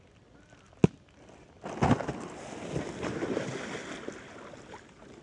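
A single sharp knock, then about two seconds in a loud splash and sloshing of water that dies away over about three seconds.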